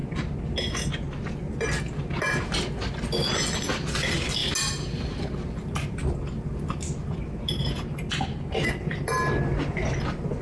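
Metal forks clinking and scraping on ceramic plates while eating, in scattered light taps, with a few sharper clinks about four and a half and eight and a half seconds in.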